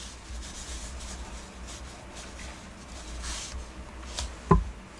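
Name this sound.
crayons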